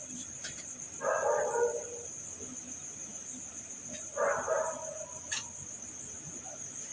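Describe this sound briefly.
A steady high-pitched chirring, as of insects, over quiet room sound, with a few soft clicks and rustles of hands handling silk fabric and several brief faint sounds.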